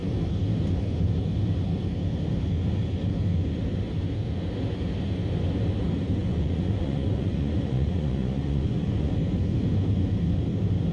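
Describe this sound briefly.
Cabin noise inside an Airbus A320-232 shortly after takeoff: the steady low drone of its IAE V2500 turbofan engines and the airflow, with a faint steady high whine over it.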